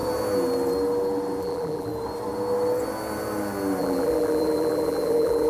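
Bissell PowerForce upright vacuum cleaner running on a shag rug, with a steady motor hum and a thin high whine above it. The motor note dips and recovers twice as the vacuum is pushed through the pile.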